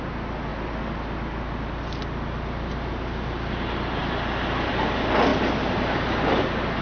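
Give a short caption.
BMW Z4 sDrive30i driving at a steady pace: the low, even hum of its turbocharged 2.0-litre four-cylinder under tyre and wind noise.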